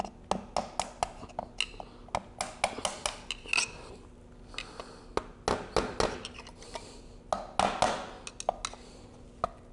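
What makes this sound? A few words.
hammer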